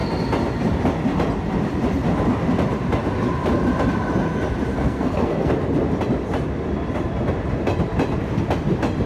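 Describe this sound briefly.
Indian Railways ICF passenger coaches running past at speed, their wheels clattering rapidly over the rail joints.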